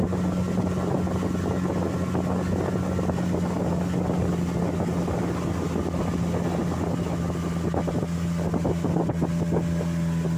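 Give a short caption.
Outboard motor pushing a small fibreglass boat along at a steady speed, with wind buffeting the microphone.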